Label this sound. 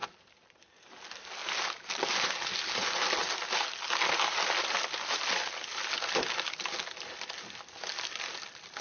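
plastic bag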